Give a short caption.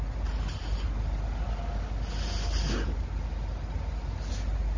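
Road traffic running past, a steady low engine rumble.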